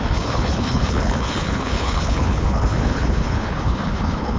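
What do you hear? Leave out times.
Steady rumble of road traffic crossing a river bridge.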